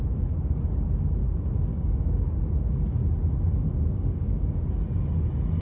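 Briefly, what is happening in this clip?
Car driving along a road: a low, steady rumble of engine and tyre noise that grows gradually louder as the car gathers speed.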